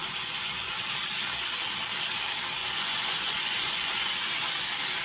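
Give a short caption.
Steaks sizzling as they sear in hot oil in a Le Creuset enameled cast-iron skillet, a steady frying hiss.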